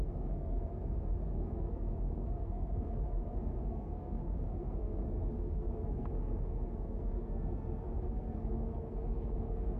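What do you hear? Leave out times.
Steady low rumble of a car driving: engine and road noise, with a faint hum that rises slowly in pitch.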